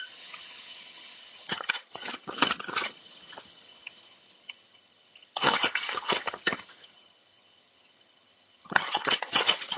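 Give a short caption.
Chopped leeks sizzling softly in a non-stick frying pan, stirred now and then with a silicone spoon scraping across the pan.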